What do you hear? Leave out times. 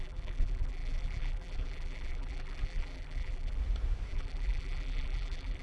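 Mountain bike riding over old, crusty snow, heard through a handlebar camera whose microphone is buffeted by wind: an uneven low rumble throughout, with a steady high hiss and a few light clicks from the bike.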